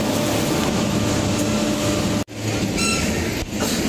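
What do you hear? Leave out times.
Steady machine hum and rumble, with a strong low hum and a noisy wash over it.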